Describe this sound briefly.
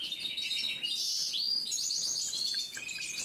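Small cage finches chirping and twittering over and over in a birdroom.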